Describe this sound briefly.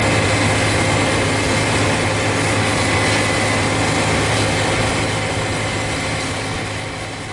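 A Case IH 8120 combine running loud as it passes close by on a gravel road, with a strong low hum.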